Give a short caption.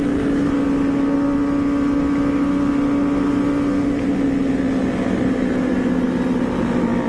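Kawasaki ZX-25R 250 cc inline-four engine under way at high revs, heard from the rider's seat with wind rush.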